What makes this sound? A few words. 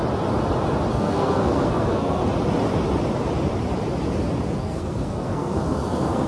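ocean waves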